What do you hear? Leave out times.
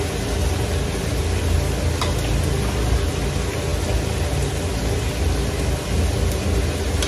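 Metal slotted spoon scraping and clinking against an aluminium pot as cooked rice is scooped out.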